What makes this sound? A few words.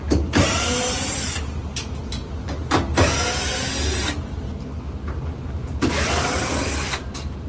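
cordless drill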